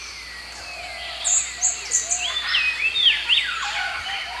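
Several forest birds calling over one another. Faint falling whistles come first, then a quick run of short high chirps about one and a half seconds in, and louder looping whistles around three seconds in.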